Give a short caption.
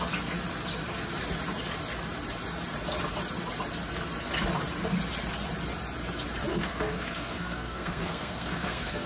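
Kitchen faucet running steadily as a whole raw chicken is rinsed under it in the sink, with a few faint knocks of handling.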